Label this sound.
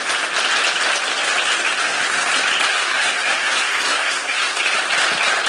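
applause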